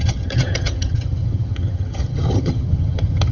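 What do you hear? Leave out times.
Fingers handling a Blue Yeti microphone's grille: a quiet scatter of small taps, scratches and clicks.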